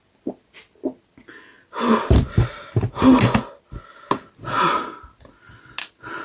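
A person drinking from a flip-spout water bottle: a few faint swallows, then heavy gasping breaths out after the long drink, with a few sharp clicks among them.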